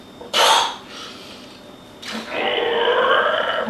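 A man's sharp exhale, then a drawn-out groan of mock strain lasting about a second and a half, ended by another sharp exhale, as if straining under a heavy weight.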